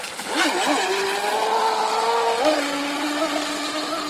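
Small electric RC speedboat running on an 11.1 V battery, its motor whining over a hiss, the pitch rising and falling with the throttle. It grows fainter near the end.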